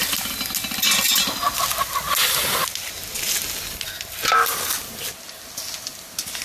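Chickens clucking in short calls, loudest about four seconds in, among scattered light clicks and knocks.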